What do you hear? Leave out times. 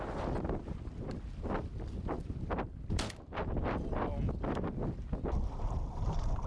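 Wind on the microphone and choppy sea water slapping and rushing along the hull of a small layout boat, with several sharp knocks against the boat.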